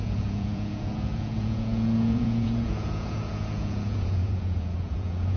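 Isuzu 6BD1-T turbo-diesel inline-six in a dump truck, running straight-piped with the muffler cut off, heard from inside the cab as the truck is driven slowly. A steady low drone whose note changes about halfway through.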